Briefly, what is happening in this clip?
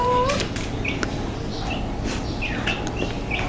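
Small birds chirping repeatedly in short, high notes.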